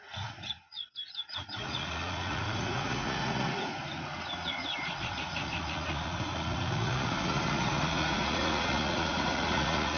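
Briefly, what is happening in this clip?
Kubota M6040SU tractor's diesel engine working while ploughing, its pitch slowly rising and falling as the load and revs change.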